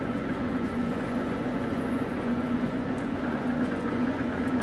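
1850s New Haven engine lathe, belt-driven from an electric-motor line shaft, running steadily while turning a long steel shaft: an even machine hum with a constant low drone and a couple of faint ticks in the second half.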